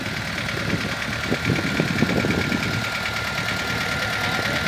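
1982 Escort 335 tractor's diesel engine running as the tractor drives slowly along a dirt track, growing a little louder as it approaches. A steady high whine sits above the engine sound.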